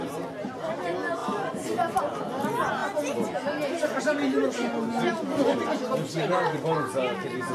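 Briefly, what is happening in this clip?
Several people talking over one another, indistinct chatter of voices that never stops.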